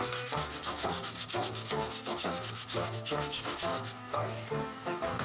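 Quick back-and-forth rubbing on paper, about ten strokes a second, as a cut-out paper piece is glued and pressed down onto a cardboard book page. The rubbing stops a bit over halfway through, and a single sharp click comes near the end.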